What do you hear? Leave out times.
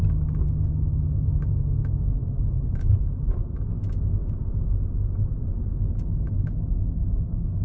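Mercedes-Benz S320 CDI (W221) driving, heard from inside the cabin: a low engine drone and tyre rumble.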